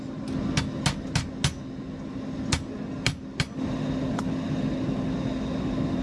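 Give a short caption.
Hammer tapping on a small tack-welded steel box.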